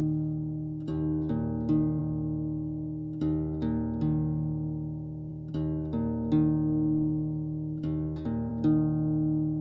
kasinsky 'Hai chiuso la porta della cucina?' - kasinsky "Hai chiuso la porta della cucina?